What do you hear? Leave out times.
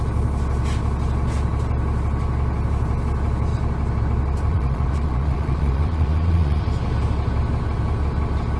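Cummins ISC inline-six diesel of a 2001 New Flyer D30LF transit bus running, heard from inside the passenger cabin as a steady low drone with a few light rattles.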